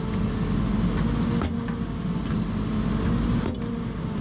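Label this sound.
pile driving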